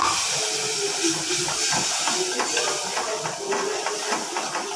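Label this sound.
frying food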